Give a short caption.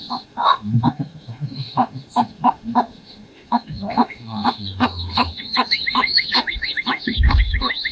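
Domestic chickens clucking, many short clucks one after another, over a steady high chirping and short repeated trills.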